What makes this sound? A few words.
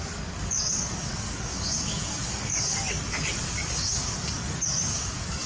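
bird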